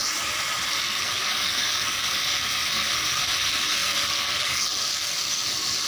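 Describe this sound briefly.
Boneless chicken pieces sizzling in ghee and spices in an aluminium pot while being stirred with a wooden spoon, the raw chicken frying until it turns white. A steady frying hiss.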